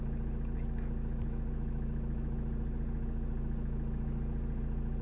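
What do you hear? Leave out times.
Car engine heard from inside the cabin, running with a steady low hum.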